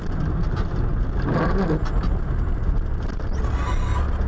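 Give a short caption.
Heavy truck driving, heard from inside the cab: a loud steady engine drone with road noise and a few knocks.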